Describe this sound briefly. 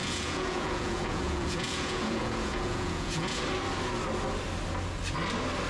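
Car engines running at a car meet, loud throughout, with revs rising and falling in short pulls several times.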